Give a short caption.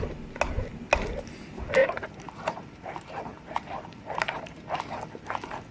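Silicone spatula pressing thick strained yogurt through a stainless-steel mesh sieve, with repeated wet squelches and small scrapes and clicks against the mesh.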